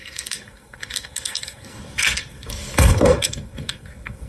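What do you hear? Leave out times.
Small plastic and die-cast toy ambulances handled in the hands, giving irregular bursts of light clicks and taps as the parts of a transforming robot ambulance toy are moved, with short quiet gaps between.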